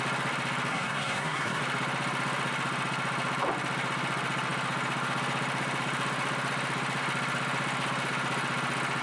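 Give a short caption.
Air-cooled gas engine of a Woodland Mills portable band sawmill running steadily, with a few light ticks.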